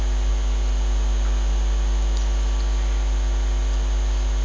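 Steady low electrical hum, mains hum running under the lecture recording, with two faint clicks about two seconds in.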